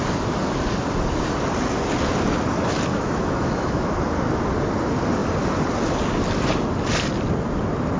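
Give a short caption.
Ocean surf washing steadily on the beach, with wind buffeting the microphone.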